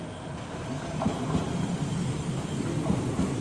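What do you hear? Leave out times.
A Kintetsu limited express electric train running past on the adjacent track. Its wheels clack rhythmically over the rail joints.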